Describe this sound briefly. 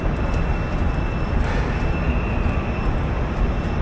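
Steady rumble of vehicle traffic and engines.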